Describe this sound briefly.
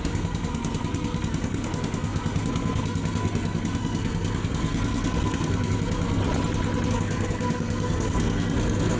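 Wooden river boat's engine running at a steady speed while the boat is under way, an even hum.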